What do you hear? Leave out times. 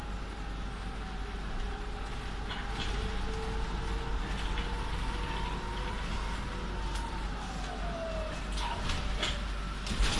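Bus running noise heard from inside the cabin: a steady low rumble with a drivetrain whine that rises and falls in pitch as the speed changes.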